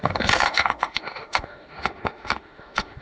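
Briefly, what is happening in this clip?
Irregular clicks, knocks and scraping from a dog-worn camera being rubbed and bumped against the dog's harness, collar and leash as people handle the dog.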